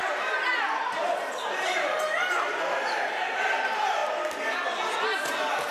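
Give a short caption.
Many voices of players and spectators calling and chattering, echoing in a large sports hall, with a handball bouncing on the wooden court now and then.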